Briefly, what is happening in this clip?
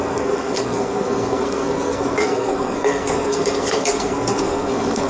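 A metal utensil clinking against a kadhai as corn tikkis are turned in hot oil, a scattered handful of sharp clinks.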